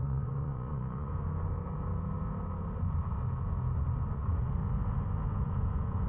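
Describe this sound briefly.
Yamaha Aerox 155 scooter's single-cylinder engine running while riding, its pitch rising and falling with the throttle.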